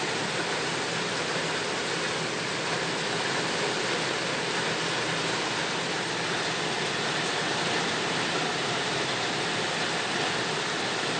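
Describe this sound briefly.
Heavy tropical rain pouring down on a garden, a steady, dense hiss.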